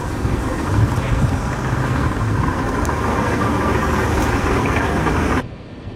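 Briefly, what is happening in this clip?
C5 Corvette's 5.7-litre V8 running at low speed as the car rolls slowly past.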